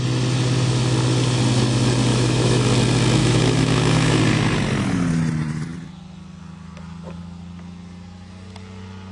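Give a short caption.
Quicksilver Sport II ultralight's two-stroke engine and pusher propeller running at high power.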